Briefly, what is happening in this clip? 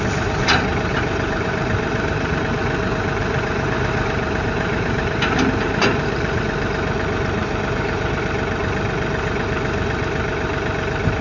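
John Deere 3046R compact tractor's three-cylinder diesel idling steadily, with a few short metal clanks from the rear quick hitch and box blade as the blade is unhooked.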